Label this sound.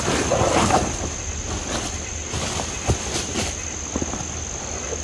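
tarp handling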